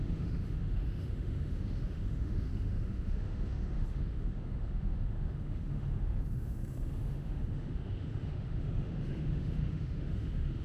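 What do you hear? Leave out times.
Outdoor city ambience: a steady low rumble of distant road traffic.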